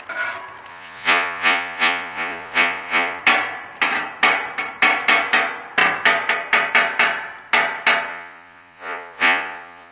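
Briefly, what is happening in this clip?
Metal spatula edge banging down again and again on the steel top of a Camp Chef flat top griddle, chopping eggs.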